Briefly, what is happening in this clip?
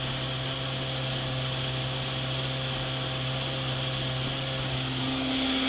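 Vintage 1960 Johnson 40 hp two-stroke outboard, freshly rebuilt, running steadily at speed and pushing the boat, with water and wind hiss.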